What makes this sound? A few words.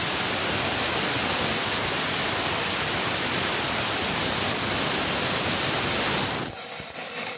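trim saw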